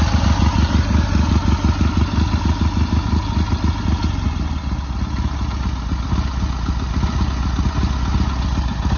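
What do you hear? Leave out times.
1941 BMW R12's side-valve flat-twin engine idling with an even, rapid beat.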